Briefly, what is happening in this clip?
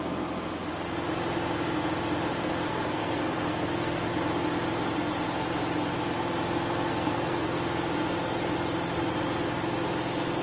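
Kubota HST compact tractor's diesel engine running steadily under work.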